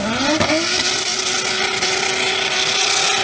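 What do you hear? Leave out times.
BMW E46 drift car's engine revving hard.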